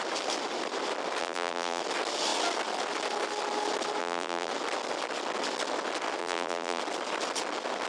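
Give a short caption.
Steady rush of air and running noise of a moving passenger train, heard from an open window with no change in speed.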